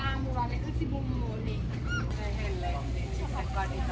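Background chatter of several people talking, over a steady low rumble.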